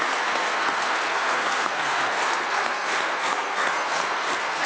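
A large audience applauding steadily. In the second half the clapping falls into a regular beat of about three claps a second.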